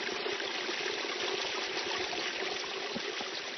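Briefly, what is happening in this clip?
Mountain spring water trickling and splashing over rocks into a shallow stone trough, a steady patter of small splashes.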